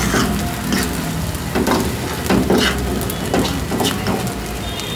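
Scrambled eggs with spinach frying in a nonstick pan over low heat, with a soft sizzle. A utensil scrapes and taps against the pan now and then as the eggs are stirred.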